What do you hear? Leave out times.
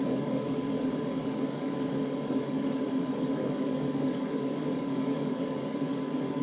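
Goodman gas furnace running: a steady motor drone with a thin, steady high whine over it.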